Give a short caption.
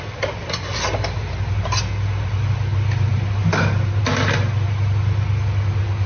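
Kitchen handling sounds over a steady low hum.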